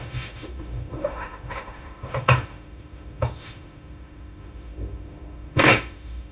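Hands handling a crocheted plush toy and pushing plastic safety eyes into its body: light rustling and a few small clicks, with one sharp, louder click about five and a half seconds in.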